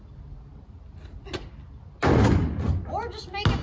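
A sudden loud burst of noise about two seconds in that fades over about a second, then near the end one sharp knock: the basketball hitting the portable hoop.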